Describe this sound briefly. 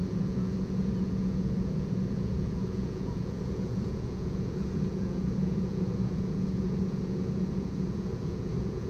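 Steady cabin drone of an Embraer ERJ-190 standing on the ground with its General Electric CF34 turbofans at idle: an even low rumble with a constant hum.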